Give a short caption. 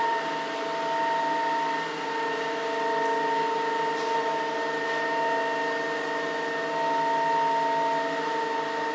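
Small single-jet Pelton water turbine with its directly coupled permanent-magnet generator running steadily under load, delivering about 1.2 kW. It makes a constant whine of several pitches over a rushing hiss of water.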